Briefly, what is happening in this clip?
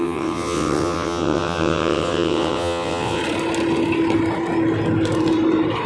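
Diesel engines of a Manitou backhoe loader and a Mahindra tractor running, the backhoe working its arm as it empties its bucket into the tractor's trolley and folds back.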